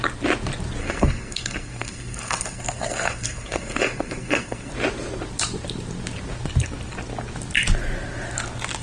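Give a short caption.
A person biting and chewing crispy fried KFC chicken wings: irregular crunches of the breaded skin among softer chewing.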